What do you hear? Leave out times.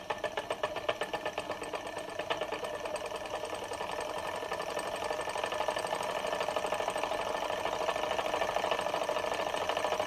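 Small kit-built hot-air Stirling engine, fired by a spirit burner and lubricated with graphite powder, running.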